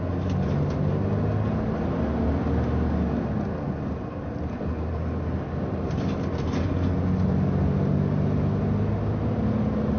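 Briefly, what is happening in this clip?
Mercedes-Benz Intouro bus's Euro 4 diesel engine running under way, its pitch rising and falling as the bus accelerates and changes gear, with two brief dips in level.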